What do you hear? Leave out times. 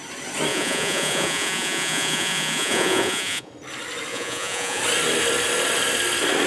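Power drill boring holes into a plywood board with a small twist bit.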